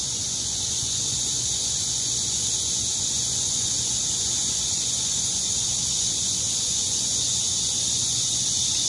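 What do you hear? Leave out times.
Cicadas singing in a steady, unbroken high-pitched chorus.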